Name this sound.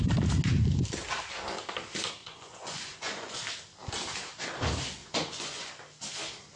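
handling noise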